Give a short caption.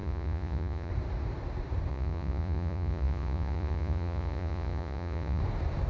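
Ocean surf washing in on a beach, heard as a steady low rush under wind buffeting the microphone.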